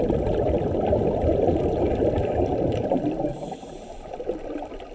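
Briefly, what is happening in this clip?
Muffled underwater noise through a camera housing.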